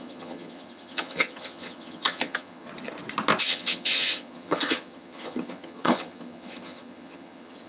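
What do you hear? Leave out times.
A sheet of origami paper being folded and creased by hand: scattered rustles, crinkles and short scrapes as fingers press along the folds.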